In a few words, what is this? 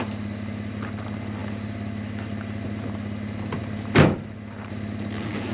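tailgate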